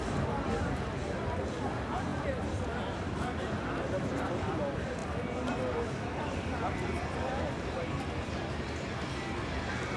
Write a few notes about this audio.
1st may soundwalk with udo noll, the city, the country & me: may 1, 2011